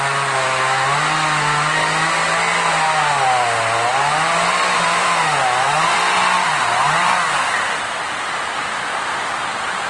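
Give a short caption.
A small engine running at high revs, its pitch wavering up and down as the load changes.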